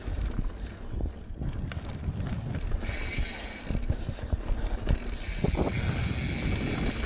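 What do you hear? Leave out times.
Mountain bike riding over rocky dirt singletrack: tires rumbling and crunching on rock and gravel, the frame and chain rattling with many small clicks, and the rear hub ticking as the bike coasts.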